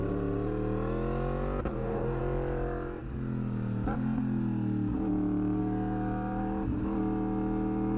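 Yamaha MT-10's crossplane inline-four engine with an SC-Project exhaust, ridden hard through bends. The note climbs in several pulls, each cut by a brief break where the pitch drops, as under gear changes and throttle changes.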